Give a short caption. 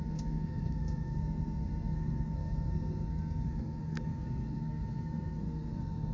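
Cabin noise inside an Airbus A320-214 taxiing after landing: a steady low drone from the idling CFM56 engines with a thin steady whine over it. A few faint clicks can be heard.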